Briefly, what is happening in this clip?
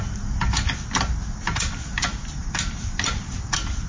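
Rapid, irregular light metallic clicks and ticks from a shop press being worked by hand while a new bushing is pressed into a Stern adjustable control arm.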